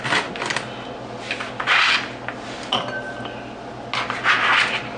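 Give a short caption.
Chef's knife chopping bell peppers on a plastic cutting board: irregular sharp knife strikes on the board.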